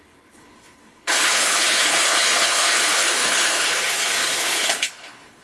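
Handheld hair dryer switched on about a second in, blowing steadily, then switched off near the end. It is drying a freshly applied layer of wig gel along the hairline.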